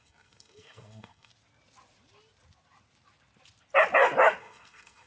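Dog giving a quick run of three or four barks about four seconds in: play barks as two dogs face off.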